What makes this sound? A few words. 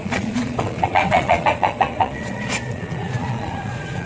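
chicken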